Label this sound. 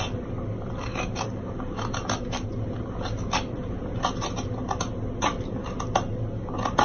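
spoon scraping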